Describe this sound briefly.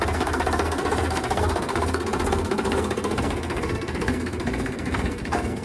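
Diesel tractor engine running steadily with a fast low throb, as the tractor moves off towing a disc harrow.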